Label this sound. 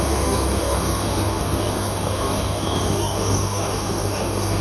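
washing machine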